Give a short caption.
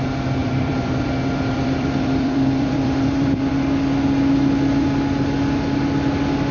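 Honda CB400 Super Four's inline-four engine running at a steady cruise on the road, with wind on the microphone.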